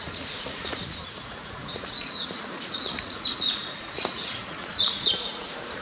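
A bird chirping in a quick series of short, high notes that fall in pitch, over a steady low hum of street noise.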